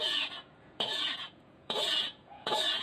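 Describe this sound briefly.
Spatula scraping sauce out of a tilted wok into a glass dish.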